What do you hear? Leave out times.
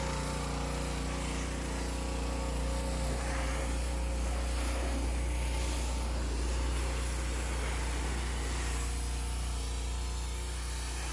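Pressure washer running steadily, its wand spraying water onto a car's bodywork: a constant low motor hum under the hiss of the spray.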